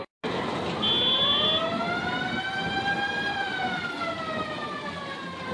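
A siren wailing: one slow rise in pitch and fall again over about five seconds. A short high beep sounds about half a second in.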